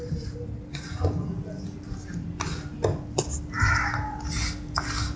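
A hand rubbing and squeezing a dry, crumbly mix of ground sesame, sugar and khoya in a steel plate: soft gritty rustles, with a few sharp clicks against the plate. A crow caws once, about four seconds in.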